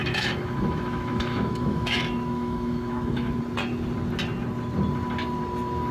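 Oilfield pumping unit running: a steady mechanical hum with several irregular ticks and clicks.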